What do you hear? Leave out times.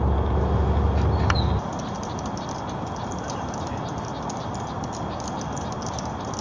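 Dark-eyed junco alarm calls.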